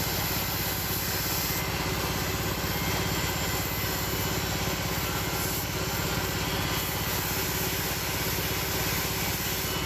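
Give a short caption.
Oxy-fuel cutting torch hissing steadily as it cuts through steel weighbridge deck plate, over the steady hum of an engine running.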